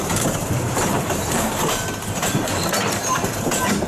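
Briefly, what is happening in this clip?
Passenger coaches of a train rolling past at close range, their wheels clicking and rattling steadily over the rail joints.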